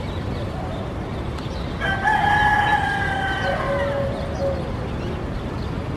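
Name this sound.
rooster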